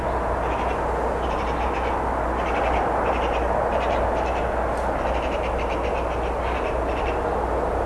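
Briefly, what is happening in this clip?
Steady open-air ambience: a low wind rumble and an even rush, with many short bird calls scattered throughout.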